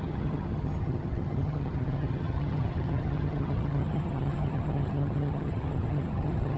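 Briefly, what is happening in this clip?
Heavy vehicle engine running with a steady low rumble.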